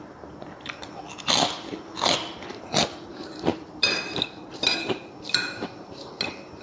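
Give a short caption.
A metal fork and spoon clink and scrape on a ceramic dinner plate in many sharp, briefly ringing taps, with chewing and crunching of food close to the microphone.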